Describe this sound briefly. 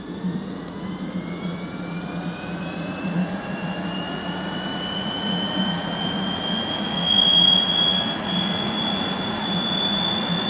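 Freshly rewired brushless outrunner motor spinning up with a rising whine, holding a steady high whine.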